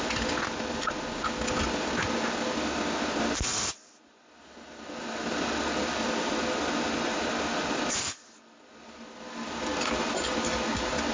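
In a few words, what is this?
welder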